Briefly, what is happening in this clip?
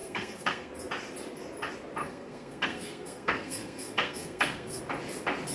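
Chalk writing on a blackboard.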